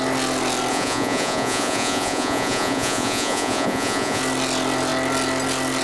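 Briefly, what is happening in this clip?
1930s German Jürgens copying lathe running, its fast-spinning knives cutting the outside shape of a wooden clog while tracing a model. Steady, loud machine hum under a continuous dense noise of wood being cut.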